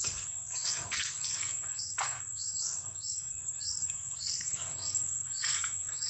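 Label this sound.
insects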